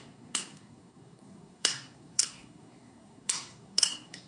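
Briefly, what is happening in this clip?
Metal spoon clinking against a bowl as yogurt is stirred and thinned with milk.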